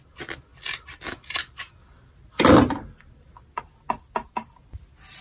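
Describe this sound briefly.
Rhythmic rubbing strokes of a pad working Osmo Polyx-Oil into ash and mahogany rails, with a few knocks between runs.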